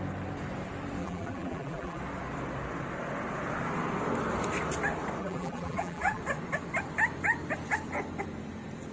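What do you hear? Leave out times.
Labrador puppies whimpering.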